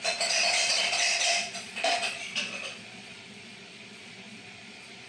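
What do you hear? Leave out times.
Kitchen clatter of dishes and cutlery.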